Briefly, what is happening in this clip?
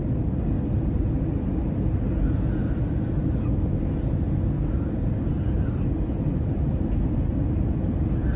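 Steady roar of an airliner's cabin noise, engines and airflow heard from inside the cabin, with a faint constant hum tone, as the plane descends on approach to land.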